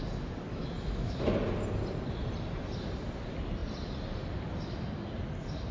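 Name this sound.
footsteps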